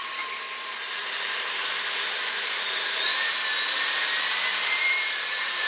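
KitchenAid stand mixer running at speed, its wire whip beating whipping cream as the cream thickens. The motor gives a steady whine that rises a little in pitch about three seconds in.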